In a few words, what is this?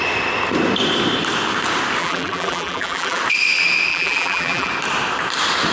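table tennis ball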